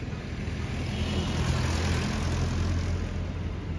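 Street traffic: a steady low rumble of engines and tyres, swelling as a vehicle passes close by in the middle and then easing off.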